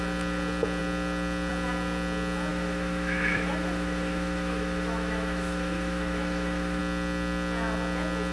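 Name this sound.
mains hum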